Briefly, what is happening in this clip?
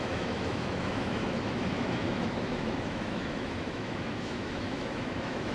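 Freight train rolling past, a continuous rumble of wheels and cars on the rails that grows louder and softer a few times.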